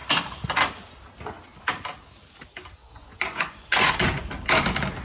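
Footsteps of a person and a dog walking on block paving: irregular taps and scuffs, busiest about four seconds in.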